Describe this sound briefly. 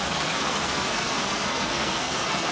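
Heavy rain falling in a steady, unbroken hiss.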